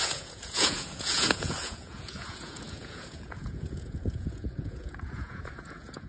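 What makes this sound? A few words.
leaves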